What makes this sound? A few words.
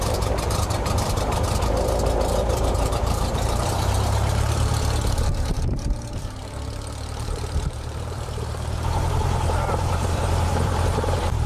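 aircraft engine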